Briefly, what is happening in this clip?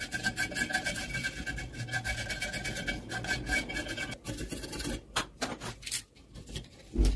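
A small hand blade scraping and gouging a soft, crumbly white block, in quick repeated rasping strokes broken by short pauses, with bits crumbling away.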